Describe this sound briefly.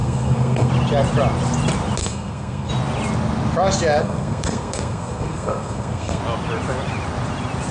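Punches smacking into padded focus mitts, about seven sharp hits at irregular intervals.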